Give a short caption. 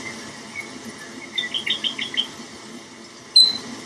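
Domestic canary singing in short separate phrases of chirps, sliding notes and quick trills, with pauses between them.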